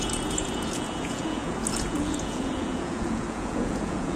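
Hands squeezing and kneading wet, sticky slime, giving soft squishes and a few sharp little clicks over a steady background noise.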